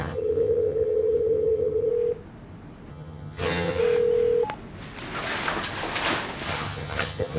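Telephone line tone: one steady pitch held for about two seconds, then after a short gap sounding again for about a second before cutting off. Faint rustles follow.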